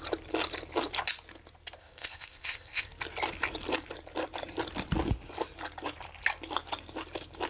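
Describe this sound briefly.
Close-miked eating sounds: a person chewing and biting cooked meat, with many small wet clicks and crunches.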